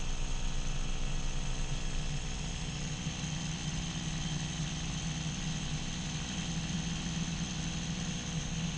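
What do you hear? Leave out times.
Paramotor's engine and propeller running steadily in flight.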